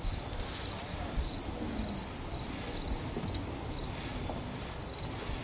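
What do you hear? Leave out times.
Insects chirping in a steady, evenly repeating high-pitched pulse, over a low rumble of outdoor background noise.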